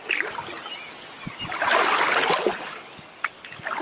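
Water splashing and trickling around a paddled canoe, with one louder paddle-stroke swoosh about two seconds in and a few light knocks.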